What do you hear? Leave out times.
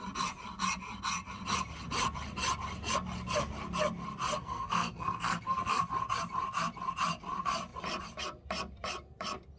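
Steel hand file rasping back and forth across a block of ebony wood held in a vise, in a steady run of repeated scraping strokes, shaping the blank of a hammer handle.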